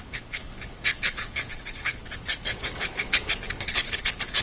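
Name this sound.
paintbrush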